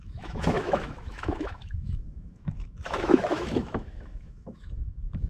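Water sloshing and splashing against a sit-on-top kayak's hull in two surges, with a few light knocks between them.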